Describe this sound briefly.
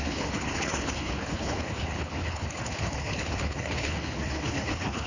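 Herzog ballast hopper cars rolling past close by: a steady, loud, dense rattle and clatter of steel wheels on the rails.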